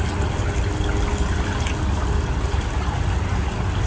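Swimming-pool water trickling and lapping as a dog moves in it, over a steady low rumble.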